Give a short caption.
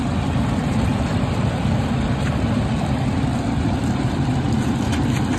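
Steady low hum of a running kitchen appliance.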